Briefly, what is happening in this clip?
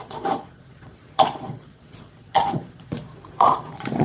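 Small hard objects being handled close to the microphone.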